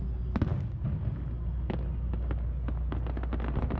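Fireworks shells bursting: a loud bang about half a second in, another near two seconds, then a quick string of shorter pops and crackles, over a steady low rumble.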